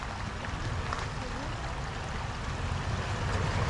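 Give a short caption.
Wind buffeting the microphone over the low rumble of a Toyota 4Runner SUV crawling slowly through a muddy rut.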